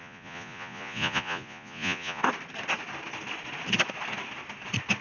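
Kitchen knife slicing cabbage on a wooden chopping board: about seven sharp, irregularly spaced knocks as the blade cuts through the leaves and strikes the board.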